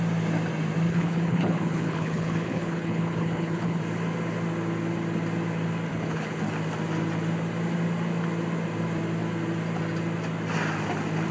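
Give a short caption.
Komatsu hydraulic excavator's diesel engine running steadily while its bucket pulls down a fire-gutted brick building. Bricks and debris crash down several times.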